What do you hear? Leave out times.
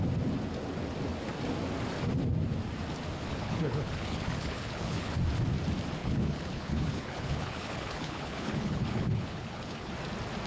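Heavy rain pouring steadily onto the alley pavement and roofs.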